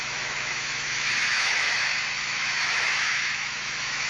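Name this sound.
pressure washer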